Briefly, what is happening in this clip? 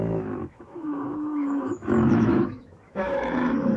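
Rhinoceros calls.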